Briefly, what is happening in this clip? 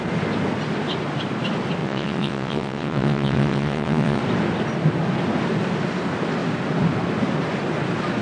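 Surf washing and breaking against sea cliffs in a steady roar of waves. Seabird calls sound over it.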